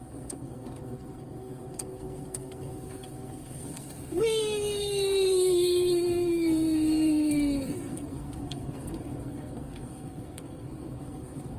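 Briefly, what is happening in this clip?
A car driving down a parking-garage ramp, heard from inside the cabin as a steady low engine and road hum.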